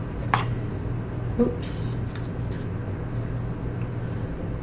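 Steady low hum of room tone, with a sharp click about half a second in and a couple of brief knocks and clicks over the next two seconds.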